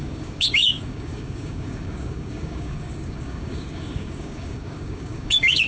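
Red-whiskered bulbul singing two short, loud, high-pitched phrases, one about half a second in and one near the end, over a steady low background rumble.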